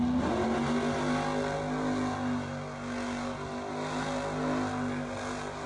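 Monster truck engine revving up, then held at high revs with a loud, steady note.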